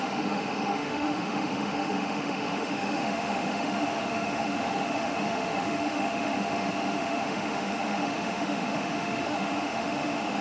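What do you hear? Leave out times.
Ridgid 6.5-horsepower wet/dry shop vac running steadily, pulling air through the original Dust Deputy cyclone separator and hose during an airflow test.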